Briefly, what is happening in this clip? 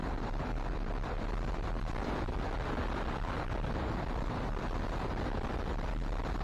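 Loud, steady wind rushing and buffeting over the microphone.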